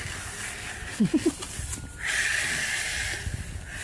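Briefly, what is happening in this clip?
Radio-controlled monster truck's electric motor whirring in bursts as it drives through long grass.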